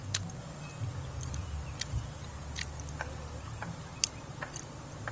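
A man chewing food with faint, scattered mouth clicks over a low, steady rumble.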